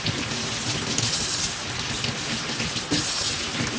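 Kitchen tap running into a stainless steel sink, the stream splashing over mangoes and hands as they are rubbed clean under it: a steady splashing hiss with small irregular drips and taps.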